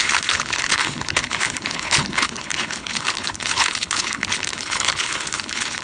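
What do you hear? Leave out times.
Plastic zip-top bag crinkling as hands squish and knead the flour-and-water paint paste inside it, an irregular crackle throughout.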